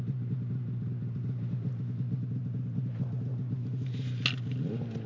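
A small engine running steadily with a low, fluttering hum; near the end its pitch rises and wavers. A single sharp click comes about four and a half seconds in.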